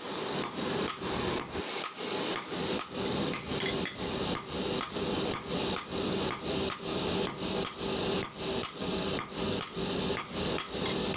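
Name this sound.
hammer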